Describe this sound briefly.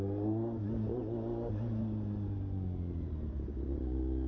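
A motorcycle engine under way, its pitch rising and falling again and again as the rider opens the throttle through the gears and eases off in traffic.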